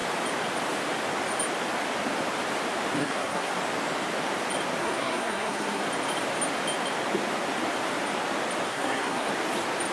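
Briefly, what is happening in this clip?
Mountain river rushing in the gorge below, a steady, unbroken roar of water running high, with a few faint high chirps now and then.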